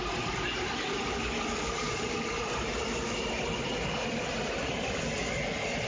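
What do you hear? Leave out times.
Seoul Metro Line 4 electric subway train pulling out of the station and accelerating away: steady running noise of motors and wheels, with a steady whine through it.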